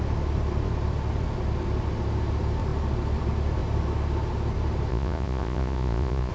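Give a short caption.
Cessna 172P Skyhawk heard from inside the cabin: its four-cylinder Lycoming engine and propeller droning steadily in flight.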